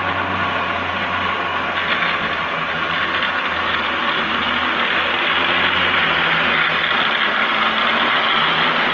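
Model train running along the track past the camera: a steady motor hum with wheels rattling over the rails, getting louder about halfway through as it comes close.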